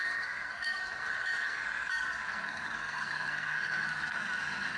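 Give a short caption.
HO scale model train running on track: the Bachmann ALCO S-4 locomotive's DCC sound decoder plays diesel switcher engine sound through its small speaker, over the hum of the cars' wheels on the rails.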